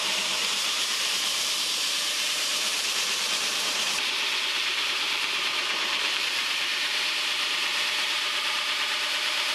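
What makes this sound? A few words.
wall saw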